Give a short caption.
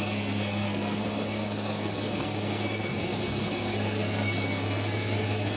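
Track-laying machine running with a steady low drone.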